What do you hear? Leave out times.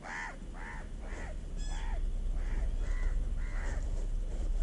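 Crows cawing over and over, many short harsh calls in quick runs, over a low steady rumble.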